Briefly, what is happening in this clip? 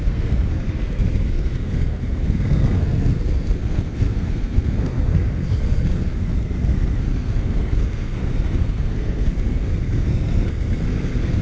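Motorcycle riding at highway speed: a steady, loud rush of wind and engine noise.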